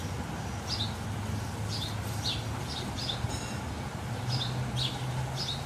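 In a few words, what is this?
bird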